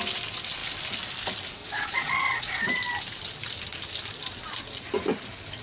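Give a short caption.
Pork pieces sizzling as they fry in oil in a wok.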